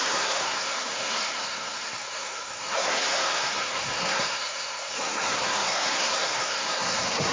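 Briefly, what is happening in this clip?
Muddy stream water rushing, a steady noise that swells and eases, with wind buffeting the microphone.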